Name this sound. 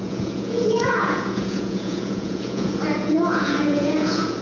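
child voice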